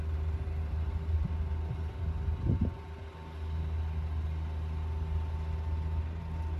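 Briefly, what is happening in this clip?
Heavy diesel engine idling steadily at low revs.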